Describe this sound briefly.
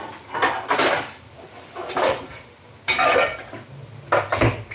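Dishes and cutlery clattering as they are handled: a run of short knocks and clinks, about eight in all.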